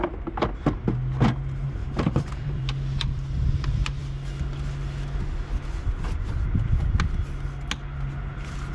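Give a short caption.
A steady low hum with scattered sharp clicks and knocks.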